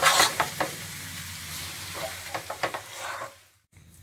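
A spoon stirring and scraping fried noodles in a nonstick frying pan, in scattered strokes, with a faint sizzle from the still-hot pan. The sound cuts out almost completely about three seconds in.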